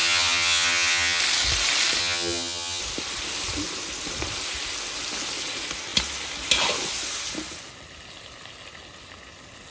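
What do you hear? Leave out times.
Lamb ribs, onions and sweet peppers frying in hot fat in a cast-iron kazan.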